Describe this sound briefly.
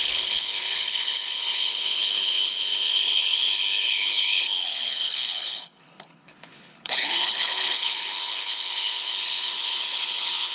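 DeWalt 20V cordless angle grinder with a cutting disc, cutting notches into a short piece of 1.5-inch ABS plastic pipe.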